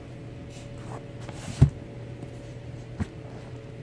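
Rigid cardboard gift box being handled and its lid lifted off: one sharp knock a little under two seconds in, and a lighter tap about a second and a half later.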